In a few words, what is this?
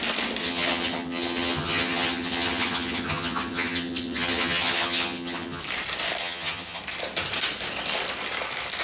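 plastic toy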